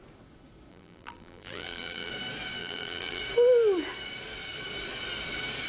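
A click, then a LEGO robot's small electric motors start up and run with a steady whine as it drives off to bowl. Midway a short, louder falling voice-like "hoo" sounds over it.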